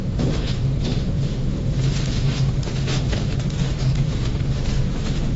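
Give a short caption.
Small plastic zip-lock bags of diamond-painting drills rustling and crinkling in the hands in short, irregular bursts, over a steady low hum.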